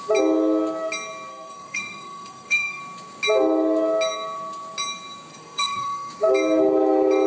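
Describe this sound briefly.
NJ Transit passenger train departing.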